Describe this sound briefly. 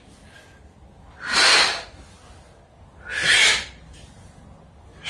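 A man's hard exhales through the mouth on each goblet squat, one rising out of each rep.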